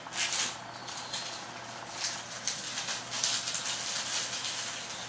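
Small clear plastic bag crinkling and rustling as it is handled, in an irregular run of crackles that fades out near the end.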